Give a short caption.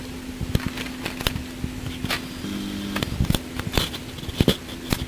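Irregular sharp clicks and crackles, a dozen or more scattered unevenly, over a faint steady hum.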